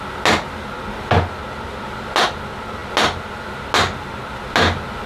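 Six blows of a wooden mallet, roughly one a second, driving an oversized truss rod down into the too-narrow channel of a maple guitar neck. Each blow is a sharp knock over a steady hiss. The forced-in rod acts as a wedge in the truss rod cavity.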